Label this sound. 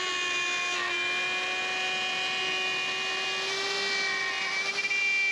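router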